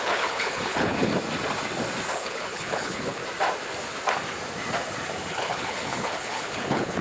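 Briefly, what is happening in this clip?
SNCF 241P 4-8-2 Mountain-type steam locomotive approaching and rolling past.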